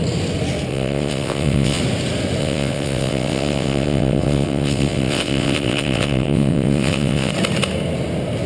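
Rumbling handling and movement noise from a body-worn action camera as an airsoft player moves through a warehouse arena, with a quick run of sharp clacks between about four and a half and seven and a half seconds in.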